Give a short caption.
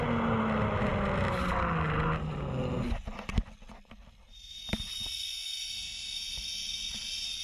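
Zipline trolley wheels running along the steel cable, with wind rushing over the helmet-mounted microphone.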